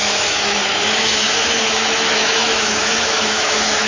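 Turbocharged diesel engine of a Ford pulling tractor running flat out under full load as it drags a weight-transfer sled down the track. The sound is a loud, steady roar with a high thin whine running over it.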